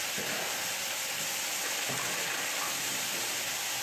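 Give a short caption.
Walk-behind power trowel running over freshly placed terrazzo: a steady hiss, with a few short low knocks scattered through.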